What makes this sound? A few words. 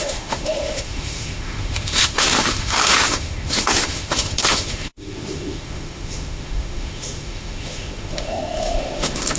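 firewood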